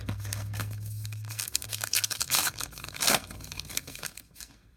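Baseball card pack wrapper being torn open and crinkled: a dense crackle starting about two seconds in, loudest a little after three seconds, dying away near the end.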